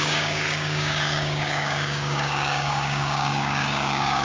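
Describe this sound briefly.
P-51 Mustang's Packard Merlin V-12 engine running unevenly at low power as it taxis.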